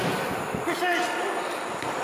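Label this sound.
football kick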